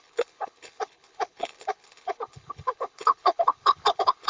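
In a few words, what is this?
partridge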